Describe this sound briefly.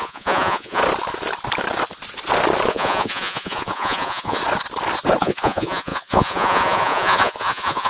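Plastering tools scraping and rubbing over wet cement plaster on a wall, in irregular strokes with short breaks and occasional sharp knocks.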